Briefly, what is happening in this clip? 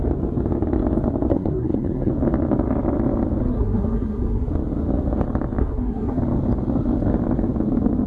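A SpaceX rocket's engines heard from afar during ascent: a steady low rumble with a crackle in it.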